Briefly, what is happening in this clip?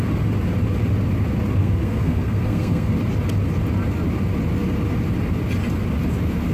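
Steady cabin noise inside an Airbus A320 on final approach with flaps extended: engine and airflow noise as a deep, even rumble.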